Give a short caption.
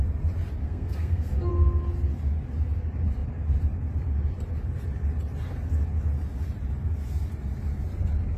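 Road noise inside the cabin of a moving Jaguar I-Pace Waymo robotaxi: a steady low rumble of tyres on the road, with no engine note because the car is electric.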